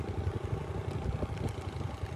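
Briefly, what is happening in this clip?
Motorcycle engine running while riding over a rough gravel track, with scattered knocks and rattles from the bumps.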